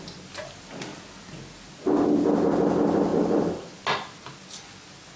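A person's long, loud burp, lasting nearly two seconds and starting about two seconds in, after a drink from a can. A single sharp click follows shortly after it.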